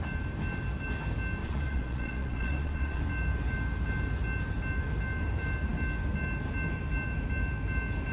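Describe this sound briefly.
Freight cars of a slow-moving Norfolk Southern train rolling past at a grade crossing: a steady, heavy low rumble of wheels on rail, with steady high-pitched tones held over it throughout.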